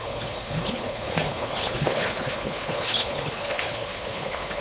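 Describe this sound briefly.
Steady chorus of insects: a continuous high-pitched drone that swells and eases slightly, over a fainter steady lower tone.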